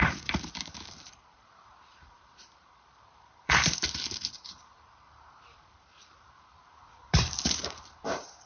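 Steel pétanque boules being shot: three sharp clacks about three and a half seconds apart, each followed by a quick run of smaller knocks and rattles that die away.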